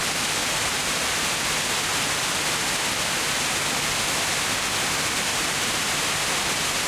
Forest WildRiver Atmo
Normally this is a small creek in the forest - but this time after 4 Days of constant rain, the creek became a river - and ran wildly through the forest. This pack contains different recordings from further away and close up of the flowing creek. So could be useful for a nice soundmontage of getting closer to a waterstream or hearing iht from a distance.....